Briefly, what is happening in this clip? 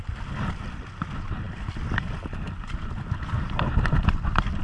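Creek water splashing close by as a fish thrashes at the surface, with wind buffeting the microphone as a low rumble under many short crackling splashes.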